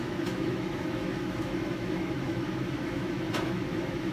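Steady low drone of a commercial kitchen exhaust hood fan, with a couple of faint light clicks.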